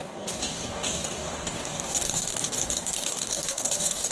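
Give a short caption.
Coal forge fire burning under forced air.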